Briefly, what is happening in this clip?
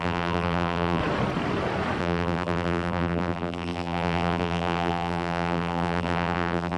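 Go-kart engine running as the kart laps the track, heard onboard close to the engine: a steady, dense engine noise with little change in pitch.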